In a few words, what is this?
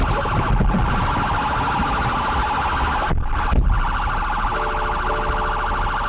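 siren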